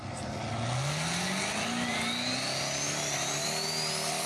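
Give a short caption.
Turbocharged 5.3-litre LS V8 drag car revving hard during a burnout.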